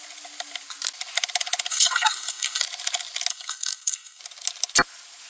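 Screwdriver turning out the Phillips screws that hold the cylinder of a 12 V car air compressor: a run of small metallic clicks and ticks, with a sharper click about one and a half seconds in and another near the end.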